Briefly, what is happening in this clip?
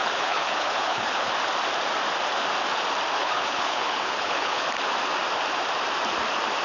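Virgin River running high in a flash flood, its muddy water rushing steadily over rocks.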